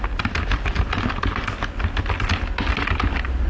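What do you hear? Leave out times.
Typing on a computer keyboard: a quick, irregular stream of key clicks.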